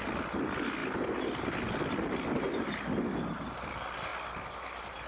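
Large crawler tractor's diesel engine running steadily under load while pulling a multi-furrow plough.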